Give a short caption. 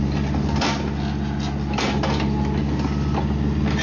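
Kubota mini excavator's diesel engine running steadily under load, with frequent sharp cracks and knocks as it works through brush and trees.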